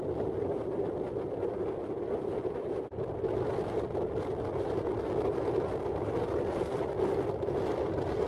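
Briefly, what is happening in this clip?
Steady rushing wind and road noise of a car driving at speed, heard from inside the car.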